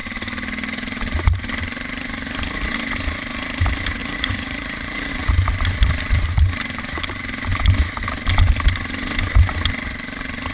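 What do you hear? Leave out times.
Off-road dirt bike engine running and revving along rough singletrack, heard from a helmet-mounted camera, with low rumbling buffeting and a few sharp knocks from bumps on the trail.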